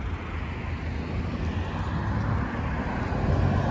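Road traffic: cars passing on a multi-lane street, a steady tyre and engine rumble that grows louder near the end as a vehicle passes close by.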